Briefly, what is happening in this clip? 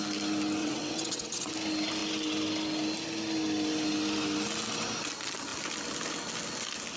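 Vacuum cleaner running with a steady motor whine while its brushroll crunches and crackles through dirt and debris on the floor.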